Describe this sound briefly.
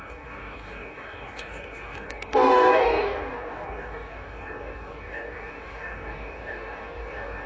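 Union Pacific freight locomotive's air horn blowing for the grade crossing.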